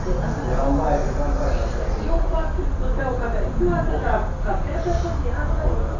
Fundatia Parada, Strada Bucur, Sector, Bucharest, Romania - Parada Foundation Courtyard, Bucharest
Parada Foundation is a Romanian NGO created in Bucharest in 1996 by a French clown, Miloud Oukili. It is part of the Federation of NGOs for children’s protection (FONPC) since 2002.
The aim of the organisation is to help street children and young people as well as homeless families thanks to various services like integration, social assistance, education and socio-professional integration.
This recording was made from the kitchen window of the courtyard at Parada